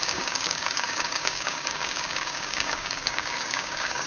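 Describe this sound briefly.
An egg frying in hot oil in a frying pan.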